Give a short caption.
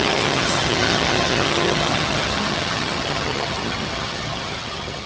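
Oshiraji Falls.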